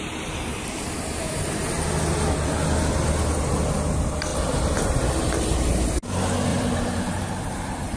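An intercity bus passing on a highway: its engine and tyre noise grow louder as it comes by. About five and a half seconds in there is an abrupt cut to another bus, whose engine fades as it pulls away.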